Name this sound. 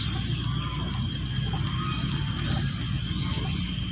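outdoor ambience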